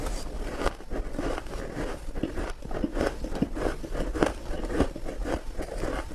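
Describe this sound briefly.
Shaved ice being bitten and chewed close to the microphone: a continuous run of crisp crunches in quick succession.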